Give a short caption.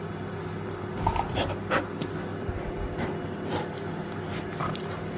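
A dog chewing and mouthing a toy, making scattered small clicks and rustles over a steady low hum.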